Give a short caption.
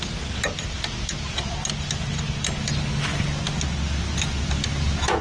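A steel spanner clinking against the bolts of an air compressor's diaphragm valve housing: scattered sharp metal clicks.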